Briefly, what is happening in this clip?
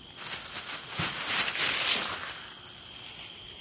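Night insects trilling steadily on one high pitch throughout.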